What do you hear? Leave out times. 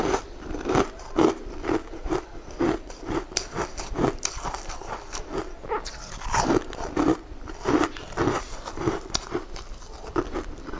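Close-up crunching and chewing of purple frozen ice crystals, bitten off in chunks.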